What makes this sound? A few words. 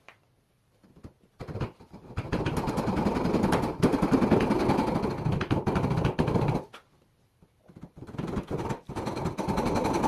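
handsaw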